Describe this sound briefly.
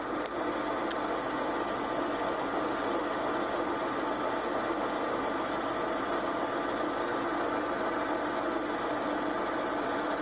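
Bemato three-phase horizontal bandsaw running steadily with no workpiece, the motor, blade and coolant pump making a constant hum while the bow lowers slowly under its hydraulic down-feed.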